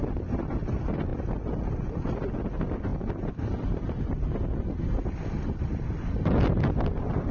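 Wind buffeting the microphone on a moving motorcycle: a loud, steady rush of low rumbling noise, with a stronger gust about six and a half seconds in.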